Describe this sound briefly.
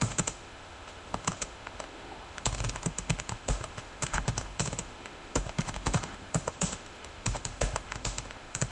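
Typing on a computer keyboard.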